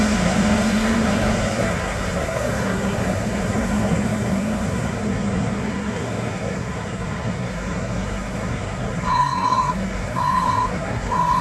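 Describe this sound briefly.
2012 Case IH Magnum 315 tractor's diesel engine running steadily.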